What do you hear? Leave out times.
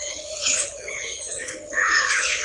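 A crow cawing repeatedly, faint.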